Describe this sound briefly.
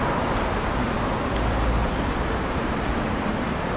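Steady road traffic noise from a busy city street.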